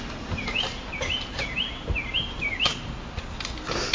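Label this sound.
bird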